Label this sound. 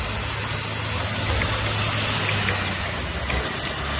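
tractor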